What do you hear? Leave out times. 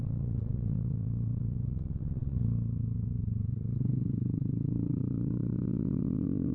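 Honda Grom's single-cylinder 125 cc four-stroke engine under way.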